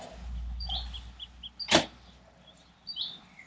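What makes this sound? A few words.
workshop knocks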